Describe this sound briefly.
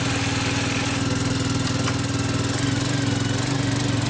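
A four-wheeler (ATV) engine running as the quad is driven off slowly.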